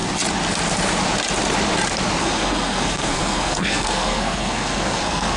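Steady rush of a small forest stream, with scattered crackles and snaps of dry twigs and brush as a fish is landed and handled on the bank.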